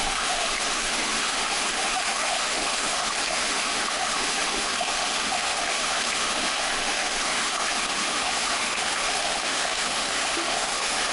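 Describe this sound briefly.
Small stream flowing, a steady, even rush of water with a fine splashing texture.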